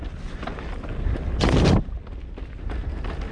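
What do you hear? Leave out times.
Mountain bike descending a dirt forest trail, heard from a helmet camera.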